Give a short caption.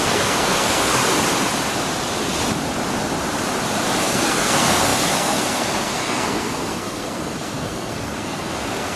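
Small Baltic Sea waves breaking and washing up a sandy beach.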